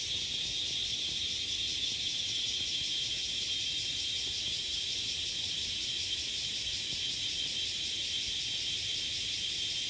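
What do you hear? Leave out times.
Steady, high-pitched chorus of forest insects.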